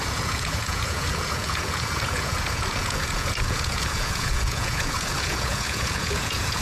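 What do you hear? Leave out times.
Steady rush of flowing river water with a low rumble of wind on the microphone, broken by a few short, sharp clicks.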